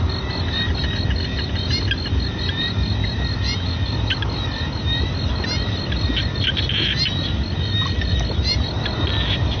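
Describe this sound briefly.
Night-time outdoor ambience: a steady, fast-pulsing high trill of night insects over a low rumble.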